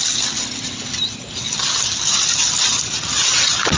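Grass and rice stalks rustling as someone pushes through them, with a short sharp snap near the end.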